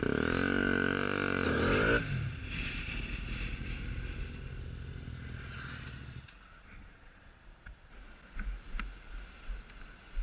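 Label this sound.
motorcycle engine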